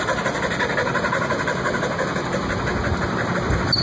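A steady mechanical hum in the room, with a single sharp click and a brief high ring about three and a half seconds in.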